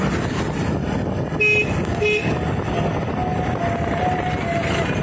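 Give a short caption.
Steady engine, road and wind noise from a moving vehicle in town traffic.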